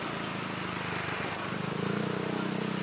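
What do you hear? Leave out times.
Road traffic passing close by.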